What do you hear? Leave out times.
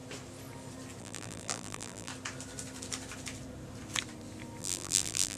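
Water from a bathroom sink tap splashing as hands move under it, in uneven bursts.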